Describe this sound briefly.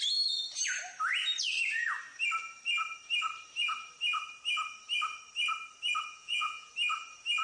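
Samyong songbird singing without a break in energy.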